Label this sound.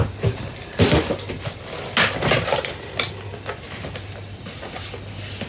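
handling noise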